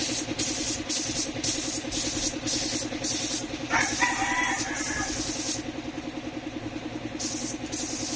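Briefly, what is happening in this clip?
Paint spray gun hissing in many short, repeated bursts as the trigger is pulled and released, spraying blue paint, over a steady low hum.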